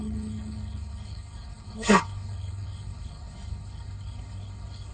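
Jinashi shakuhachi holding its last soft low note, which fades out over about two seconds, over steady rhythmic chirping of insects. About two seconds in comes a brief sharp sound that falls in pitch.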